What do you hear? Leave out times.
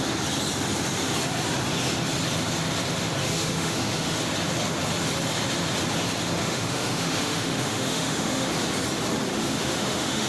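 Heavy processing machinery running steadily: a loud, unbroken mechanical din with a low drone underneath.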